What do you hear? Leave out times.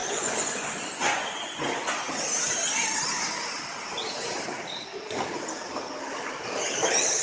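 Radio-controlled stadium trucks racing on a dirt track: a high-pitched whine of motors and tyres on dirt that swells and fades as the trucks pass, with a couple of sharp knocks from landings or hits.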